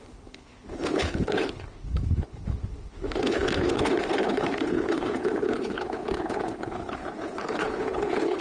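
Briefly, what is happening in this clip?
Hard plastic wheels of a toy dump truck rolling over rough asphalt as it is pulled along on a string: a few knocks.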